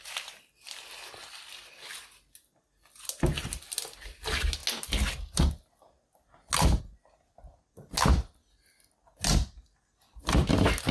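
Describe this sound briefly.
Dark clear slime thick with mixed-in eyeshadow being stretched, folded and squeezed by hand.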